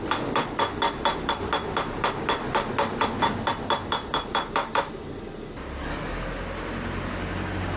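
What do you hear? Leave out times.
Rapid hammer blows on a steel drift rod set in the bore of a part clamped in a bench vise, driving a bushing.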